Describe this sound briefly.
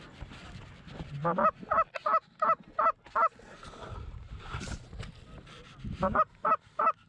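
Canada goose honking: two quick runs of about eight honks each.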